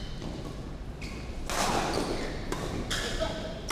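Badminton doubles rally: rackets striking the shuttlecock and players' shoes squeaking and thudding on the court, with sharp hits about halfway through and a loudest one near the end.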